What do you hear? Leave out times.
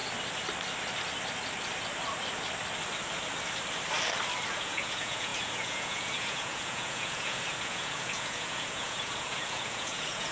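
Steady outdoor background hiss with faint bird calls and insects, broken by scattered sharp clicks and knocks.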